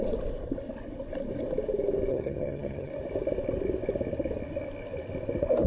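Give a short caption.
Muffled underwater sound from a camera submerged with swimmers: water rushing and bubbling as they dive, over a steady faint hum.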